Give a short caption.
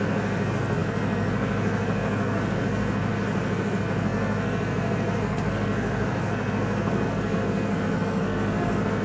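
Steady rumble and hum of a moving train heard from on board.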